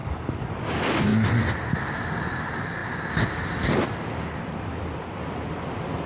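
Close rustling with a few sharp clicks, the loudest two about half a second apart near the middle, over a steady background hiss.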